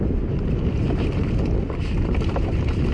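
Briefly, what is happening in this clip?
Heavy wind noise on the camera's microphone during a fast mountain-bike descent, with the bike rattling and clattering over a rocky trail.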